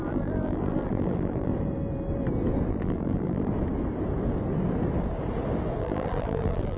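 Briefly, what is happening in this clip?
Loud, steady rush of wind buffeting the microphone in paragliding flight.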